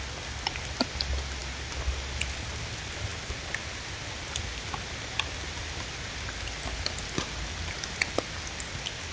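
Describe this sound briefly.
Steady outdoor hiss with many scattered, irregular sharp ticks and taps, over a low rumble that swells and fades.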